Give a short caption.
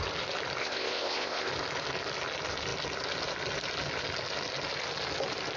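Cast-iron potjie pot of vegetables sizzling steadily over a wood fire.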